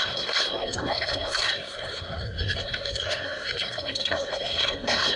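Sea water lapping and splashing against the hull of a small outrigger boat, in irregular little splashes and drips.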